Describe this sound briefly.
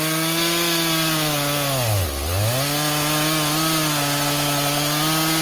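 Stihl 034 two-stroke chainsaw cutting into a large wooden stump at high revs, its pitch wavering under load.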